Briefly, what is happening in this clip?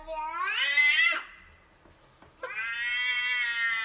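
A cat yowling in two long, drawn-out calls.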